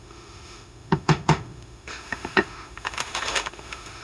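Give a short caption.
Wooden spoon knocking against the rim of a metal soup pot.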